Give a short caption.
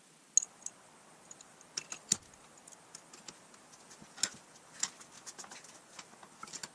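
Scattered, irregular metallic clicks and clinks from handling small steel parts: a drilled flat steel bar and small flanged steel nuts being fitted and knocked against a cast-iron bench vise.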